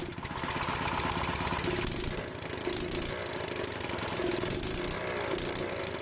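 Harbor Freight small engine, freshly swapped onto a minibike, running just after its first start. Its idle is not yet set.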